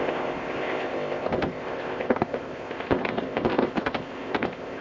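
Gunfire in an ambush: a steady rumbling din, with scattered sharp shots starting about one and a half seconds in and coming more often toward the end.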